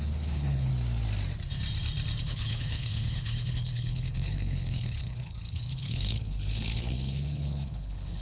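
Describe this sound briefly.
Classic Alpine-Renault A110 rally car's engine revving as the car pulls away and drives off, the revs rising and falling several times.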